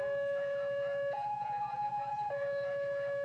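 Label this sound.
crossing siren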